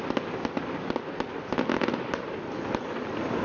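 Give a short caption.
Aerial fireworks going off.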